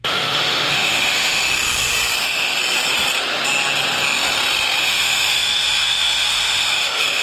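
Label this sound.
angle grinder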